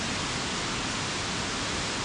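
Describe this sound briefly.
Waterfall rushing: a loud, steady, even roar of falling water with no change through the stretch.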